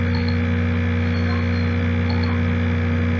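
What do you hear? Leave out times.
Steady electrical mains hum, a low buzz with a stack of overtones.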